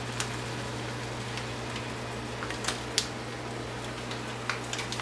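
A few faint, scattered clicks and ticks over a steady low hum and light hiss.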